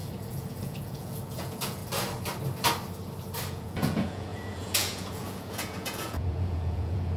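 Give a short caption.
Scattered clicks, taps and knocks of food-preparation work in a restaurant kitchen, over a steady low hum.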